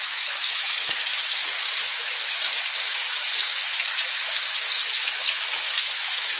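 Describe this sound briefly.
Heavy rain pouring steadily, an even hiss of drops splashing on wet ground.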